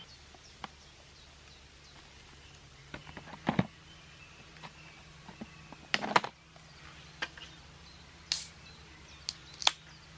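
Handling noises: a scatter of short clicks and knocks, the loudest about four and six seconds in, over a steady low hum.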